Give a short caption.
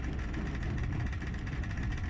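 Steady rumbling wind and rolling noise on a camera mounted on a trike in motion, with a constant hum running through it.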